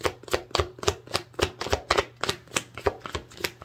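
Tarot cards being shuffled by hand: a quick, even run of soft card slaps, about five a second.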